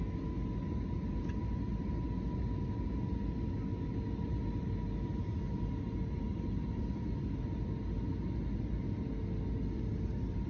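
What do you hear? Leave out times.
Jet airliner's engines heard from inside the passenger cabin during the climb after takeoff: a steady loud rumble with a faint engine whine that slowly falls in pitch.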